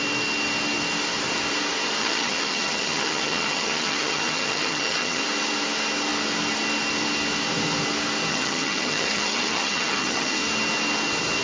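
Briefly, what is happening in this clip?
Kärcher electric pressure washer running steadily, its motor and pump giving a constant drone with a thin high whine, as the water jet sprays.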